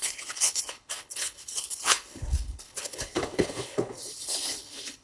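Vellum paper being torn by hand in a run of short, irregular little tears to give it a ragged edge, with paper rustling as it is handled. A soft bump about two seconds in.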